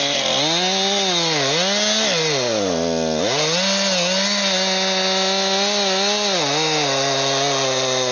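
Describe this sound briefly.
Stihl MS261C two-stroke chainsaw cutting through a shagbark hickory log. It starts at full revs.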